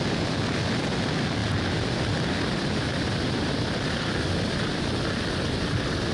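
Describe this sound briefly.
Falcon 9 first stage's nine Merlin 1D engines during ascent: a steady, loud, rushing rumble.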